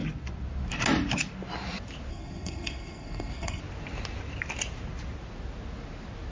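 A center punch striking an aluminium bushing held in a lathe chuck, marking the positions for two through-holes: two sharp metallic snaps with a short ring, about a second apart, followed by a few faint handling clicks.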